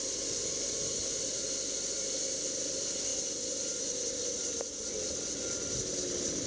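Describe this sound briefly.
Homemade band sawmill running, its blade sawing through a spruce beam with a steady mechanical whir from the spinning band wheels.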